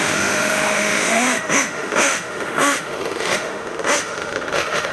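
Kyosho USA-1 Nitro RC monster truck's KE25 SP2 glow engine running, held steady for about a second and a half and then revved up and down over and over in quick throttle blips.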